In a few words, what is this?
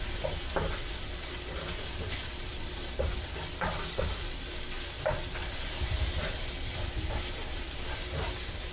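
frying pan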